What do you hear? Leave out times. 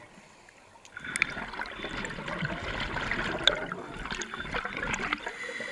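Scuba diver breathing through a regulator underwater.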